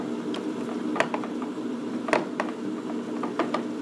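American Pacemaker engine lathe running with a steady gear hum, broken by several sharp clicks and clacks as the headstock speed lever is worked to select 1500 RPM.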